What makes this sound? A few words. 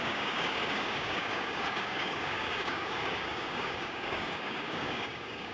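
crane collapse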